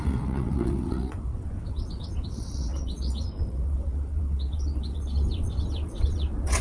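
Small songbird twittering in two short runs of quick chirps over a faint low rumble, with one sharp click near the end.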